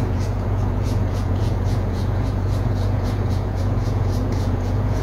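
Trading cards being thumbed one by one from hand to hand, a soft flick of card on card about three times a second, over a low steady hum.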